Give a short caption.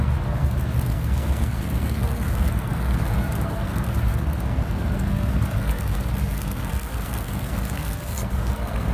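Spray wand on a hose misting liquid cleaner onto wooden trim: a continuous hiss over a steady low mechanical drone.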